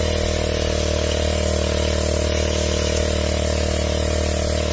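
Motorized backpack crop sprayer running steadily at raised throttle, its motor holding a constant pitch, with the hiss of mist spraying from a two-nozzle boom.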